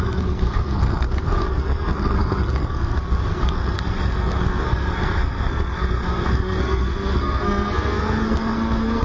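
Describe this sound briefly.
Race car engine heard from inside the car at racing speed on a dirt oval.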